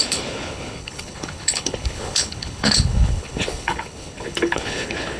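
Scattered faint clicks and light knocks of hand tools and parts being handled on top of the engine during a spark plug change, with one duller knock a little past halfway.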